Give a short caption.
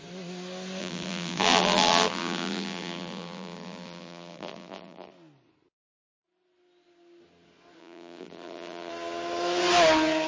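Two sportbikes passing at high speed one after the other.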